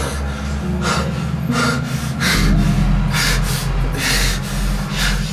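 A man breathing hard and fast in short gasps, about two to three a second, over a steady low hum.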